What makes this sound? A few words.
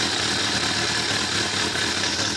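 motorcycle engine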